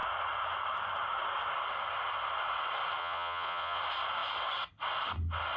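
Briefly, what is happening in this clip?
Shortwave static hissing from the Hanrongda HRD-747 receiver's speaker while it is tuned to WWV's 15 MHz frequency, with no clear signal coming through.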